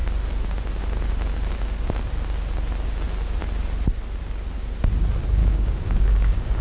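Steady hiss and low hum of an early-1930s film soundtrack, with a few scattered clicks and pops.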